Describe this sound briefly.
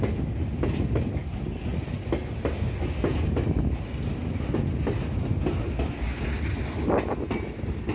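Freight train of covered hopper cars and boxcars rolling past close by: a steady rumble of the cars with the wheels clacking over the rail joints.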